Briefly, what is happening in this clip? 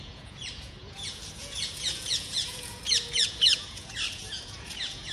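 Small birds chirping.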